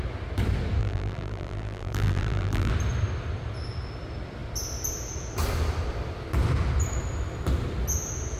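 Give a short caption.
Basketball bouncing on a hardwood gym floor during solo shooting practice.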